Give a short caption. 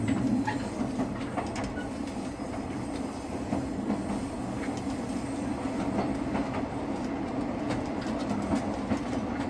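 Diesel railcar running, heard at the gangway between two cars.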